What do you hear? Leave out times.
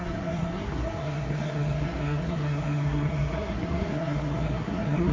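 Steady mechanical hum with a constant pitch, like a running motor or fan unit, with a few faint short high chirps now and then.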